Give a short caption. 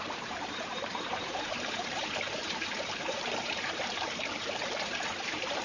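Water running steadily out of a bamboo pipe and splashing into a pond, a continuous trickling pour.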